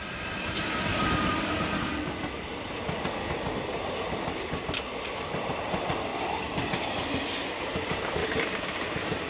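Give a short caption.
Express passenger train hauled by an Indian Railways WAP-4 electric locomotive passing at speed.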